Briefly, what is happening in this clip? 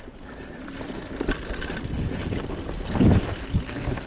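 Bicycle riding along a forest trail: a steady rush of tyre and air noise.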